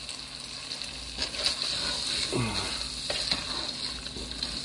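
Ground beef and chili mixture sizzling steadily in a pot on the stove while a slotted spatula stirs it, scraping now and then against the pot.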